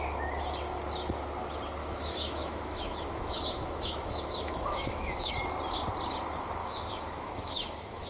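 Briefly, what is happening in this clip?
Outdoor birdsong ambience.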